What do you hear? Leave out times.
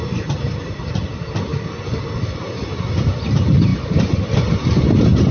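Passenger train's chair-car coaches rolling past close by: a heavy low rumble that swells and eases, with sharp clicks and clacks of the wheels running over the rail joints.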